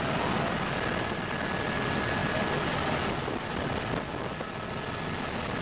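Cabin noise of a Helibras HB 350 Esquilo (AS350 Squirrel) helicopter in flight: a steady, loud rush of rotor and turbine noise with a thin high whine held over it.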